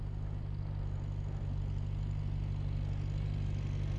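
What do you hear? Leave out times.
Small tractor engine running steadily at a constant pitch, growing gradually louder as it approaches and passes close by.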